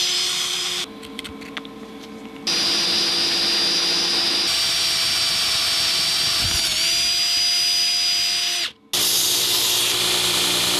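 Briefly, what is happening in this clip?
Electric drill boring into metal, its motor whine steady apart from a brief dip in pitch as the bit loads up. After a sudden cut, a belt grinder runs with a louder, rougher sound.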